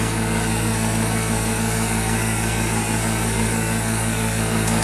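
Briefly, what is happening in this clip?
Tractor diesel engine running steadily at an even speed, driving a rear-mounted rotary brush cutter through the power take-off.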